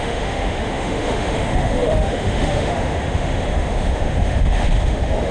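Tropical-storm wind buffeting the microphone over the steady wash of surf and storm-surge water flooding across the shore.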